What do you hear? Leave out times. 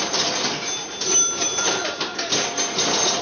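1964 Gottlieb Bowling Queen electro-mechanical pinball machine in play: a dense, continuous clatter of relays, flippers and pop bumpers, with short bell-like scoring tones ringing out again and again.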